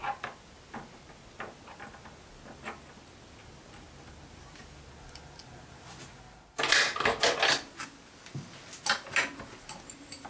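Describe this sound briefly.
Clicks, taps and clinks of small metal parts being handled and set down on a lathe's cast-iron cross-slide: brackets, a square, screws and hex keys.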